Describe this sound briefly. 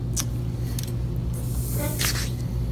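Steady low room hum.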